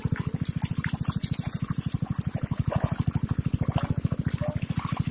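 A small engine running steadily, with a rapid, even low thudding of about ten beats a second, over the sound of gushing water.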